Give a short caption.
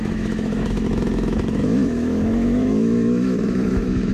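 Yamaha YZ250 two-stroke dirt bike engine running under way, its revs climbing and falling a few times.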